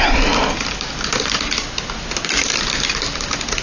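Laptop keyboard being typed on with fingernails, close to the microphone: quick, irregular key clicks.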